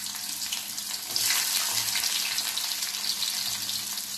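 Sliced onions sizzling in hot oil in a steel kadai; the sizzle grows louder about one and a half seconds in.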